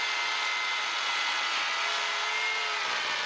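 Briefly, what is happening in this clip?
Corded Oregon self-sharpening electric chainsaw cutting through a thick black locust log: a steady motor whine over the rasp of the chain in wood, the pitch sagging a few times as the cut loads the motor.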